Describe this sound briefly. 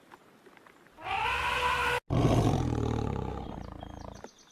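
Tiger roaring.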